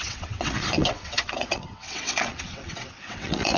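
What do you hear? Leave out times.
Irregular knocks, clunks and scraping as an upright fridge freezer is heaved up against the steel side of a skip, with boots shifting on wooden pallets.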